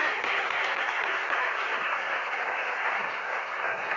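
Audience applauding steadily, with sharp claps from one close pair of hands standing out over the first second and a half.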